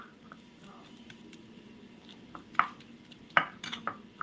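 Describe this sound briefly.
Steel spoon clinking and scraping against a plate while mashing and mixing shredded boiled chicken with mayonnaise, in irregular taps.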